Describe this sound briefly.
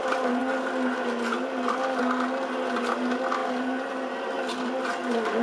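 Sharp EJCP10BJR slow juicer running, its motor giving a steady hum that wavers slightly as the auger crushes carrots, with scattered sharp crackling clicks from the pieces being ground.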